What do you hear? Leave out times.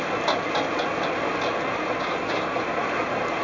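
A seine fishing boat's engine running steadily.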